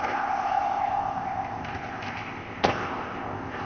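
Ice hockey rink ambience during a game: a steady mid-pitched tone for the first three seconds, then a single sharp impact near the end, over a noisy arena background.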